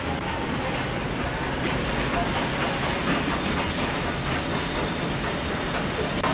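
Steady railway-station train noise on an old film soundtrack, dull-sounding with the high end cut off.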